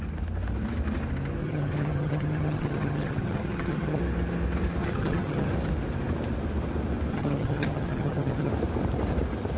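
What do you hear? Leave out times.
1997 Land Rover Defender 90's V8 engine running as the truck drives over a rough dirt construction road, heard from inside the cabin, with scattered knocks and rattles.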